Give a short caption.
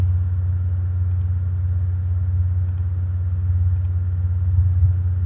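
A handful of faint, sharp computer mouse clicks, scattered irregularly over a steady low hum.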